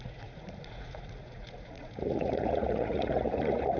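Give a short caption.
Scuba regulator exhaust bubbles recorded underwater.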